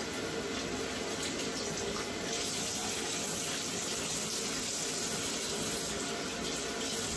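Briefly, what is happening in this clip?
Tap water running steadily into a bathroom sink as hair bundles are washed under it.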